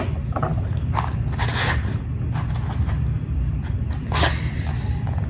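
Small handling sounds as a candle snuffer is set down on the floor and a matchbox is handled: a scatter of light clicks and scrapes, with one sharper scrape about two-thirds of the way in, over a steady low hum.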